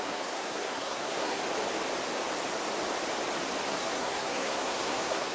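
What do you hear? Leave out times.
Steady rush of fast-flowing stream water spilling over small cascades.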